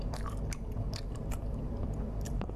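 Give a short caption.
Close-miked eating sounds: a person biting and chewing braised pieces in chili sauce, with many short mouth clicks and snaps throughout, over a steady low hum.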